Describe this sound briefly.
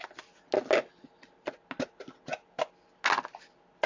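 Plastic meal boxes clacking and knocking together as they are nested inside one another and handled: an irregular run of sharp clicks and taps.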